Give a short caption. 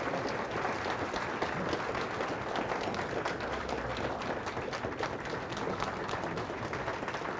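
Audience applauding.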